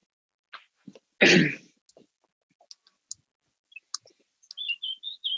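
Scattered faint clicks, with one short louder noise about one and a half seconds in. Near the end comes a quick run of six or so high chirps from a small bird.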